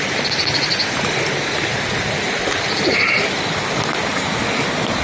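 Forest background by a small pool: a steady low hiss with two short, rapid pulsing calls from a small animal, a brief louder call about three seconds in, and a few faint clicks.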